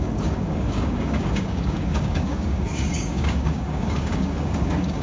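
Narrow-gauge mine train running through an underground tunnel: a steady heavy rumble with scattered clacks of the wheels over the rails, and a brief high-pitched wheel squeal about two and a half seconds in.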